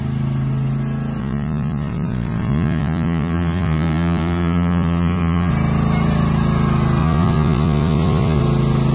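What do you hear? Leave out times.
Stiga Estate Special ride-on lawn tractor's Honda GCV530 V-twin engine running steadily while mowing grass, its hum wavering slightly in pitch.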